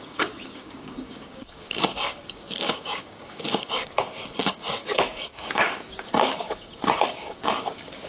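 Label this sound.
knife chopping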